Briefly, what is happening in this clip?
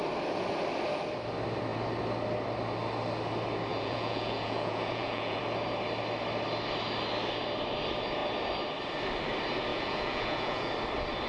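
Boeing KC-767's two GE CF6-80C2 turbofan engines running at taxi power as the jet rolls past close by: a steady jet roar with a whining tone over it.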